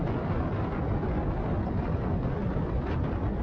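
Suzuki GSX-R1000 inline-four sport bike running on the move, its engine note mixed into a steady rush of wind noise that dominates the sound.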